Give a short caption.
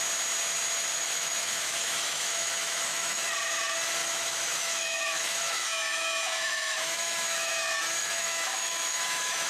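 Festool plunge router starting up.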